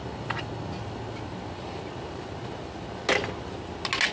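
Plastic toy pistols handled and set down on hard surfaces: a few sharp plastic clicks and knocks. There is a single knock a little after three seconds and a quick cluster of louder clicks just after four seconds.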